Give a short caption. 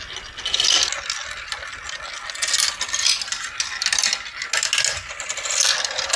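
Several marbles rolling and clattering down a plastic, Lego-sized marble run: a busy stream of small clicks and rattles as they drop through the funnels and chutes. The run is now working and all the marbles finish their course.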